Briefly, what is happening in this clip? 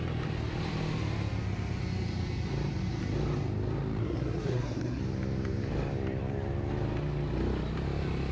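Honda TRX90 youth ATV's small single-cylinder four-stroke engine running under throttle, heard close up from the rider's helmet. Its pitch rises and falls as the throttle changes.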